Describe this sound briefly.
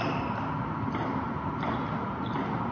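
Table tennis rally: a celluloid ball clicking off paddles and the tabletop in quick irregular pairs and runs, over a steady background noise.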